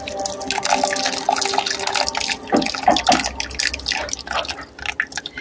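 Water poured slowly from a cup into a drip coffee maker's filter basket, trickling and dripping onto wet coffee grounds. Faint, with many small irregular splashes.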